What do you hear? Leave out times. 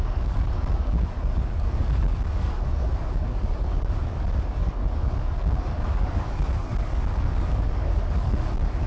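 Steady low rumble of a car driving at highway speed: road and wind noise.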